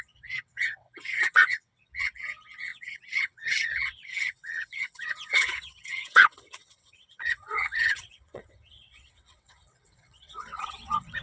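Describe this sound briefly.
Newly hatched Muscovy ducklings peeping.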